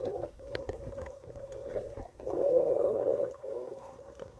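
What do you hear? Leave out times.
A snorkeler breathing through a snorkel, heard through an underwater camera.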